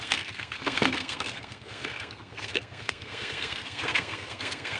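Dry palm fronds rustling and crackling close by, with irregular sharp clicks scattered through.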